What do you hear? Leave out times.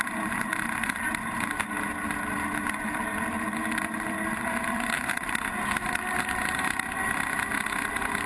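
1923 Diatto 20S engine running steadily under way.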